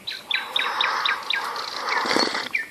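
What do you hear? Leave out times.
A songbird singing: short high chirps, whistled notes and quick trills in separate phrases with pauses between them.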